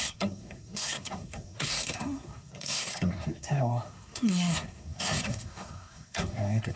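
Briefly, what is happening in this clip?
Hand ratchet wrench clicking in repeated short bursts as its handle is swung back and forth on a rusty bumper bolt.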